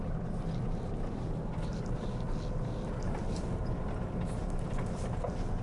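Steady low rumble inside a pickup's cab as it drives slowly over a rutted dirt farm road, with a couple of faint knocks.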